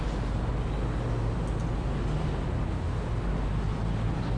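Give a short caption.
Steady low hum and room noise.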